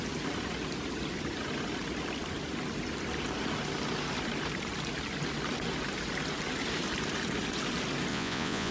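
Small stream, still unfrozen in winter, its shallow water running with a steady rushing.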